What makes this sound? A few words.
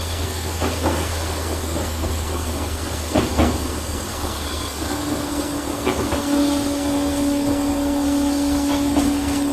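train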